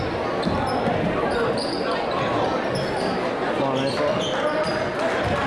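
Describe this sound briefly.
Spectators' voices talking and calling out in a gymnasium during a basketball game, with a basketball bouncing on the hardwood court as play runs up and down the floor.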